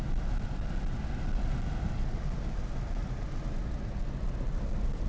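Fiat Palio's Fire engine and tyre noise heard from inside the cabin while driving, a steady low drone. The engine is running on a custom ECU's first fuel maps, still slightly rich.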